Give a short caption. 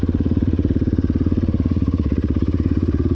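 KTM 500 enduro dirt bike's single-cylinder four-stroke engine running while the bike is ridden along a trail. It holds fairly steady.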